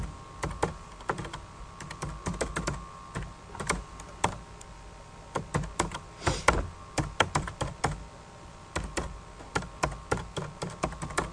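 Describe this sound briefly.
Typing on a computer keyboard.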